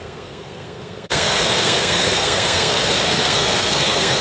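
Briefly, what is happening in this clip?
Water pouring over a curved weir into a sluice channel.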